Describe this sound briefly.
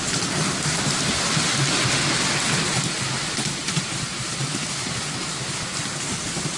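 Miniature railway train rolling along its track with passengers aboard: a steady rushing noise, broken by scattered clicks from the wheels.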